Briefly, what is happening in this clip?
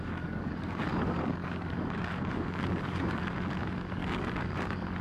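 Small motorcycle engine running steadily at road speed, heard from the bike itself, with wind buffeting the microphone.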